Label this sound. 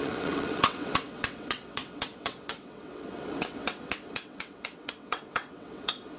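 hammer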